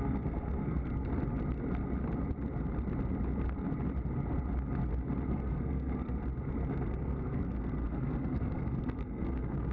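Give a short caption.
Steady wind buffeting and road rumble on the microphone of a camera moving with a bicycle on the road, loud and unbroken throughout.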